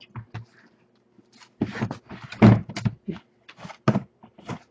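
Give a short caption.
Shrink-wrapped cardboard hobby boxes of trading cards being lifted off a stack and set down on a table: a series of short knocks and brief rustles.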